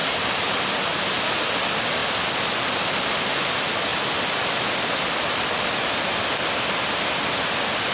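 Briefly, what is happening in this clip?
Wiscoy Falls: wide, low cascades of creek water rushing steadily over stepped rock ledges, a loud, even roar of falling water.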